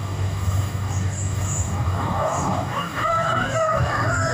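A rooster crowing: one long call starting about two seconds in, with short high bird chirps throughout.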